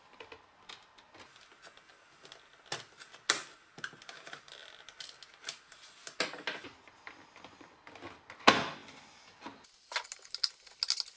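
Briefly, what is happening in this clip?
Plastic dashboard air vents being pried out with a screwdriver: irregular sharp clicks, taps and scrapes of plastic and metal.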